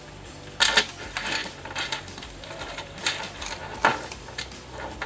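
Hands handling a Boya BY-M1 lavalier microphone's battery housing and foam windscreen: a few sharp plastic clicks and knocks, loudest about a second in and about four seconds in, with lighter ticks and rustling, over a steady low hum.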